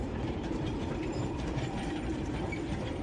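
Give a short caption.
Loaded sugarcane wagons of a narrow-gauge (762 mm) sugar railway train rolling past close by: a steady rumble with a constant fine clatter of wheels on the rails.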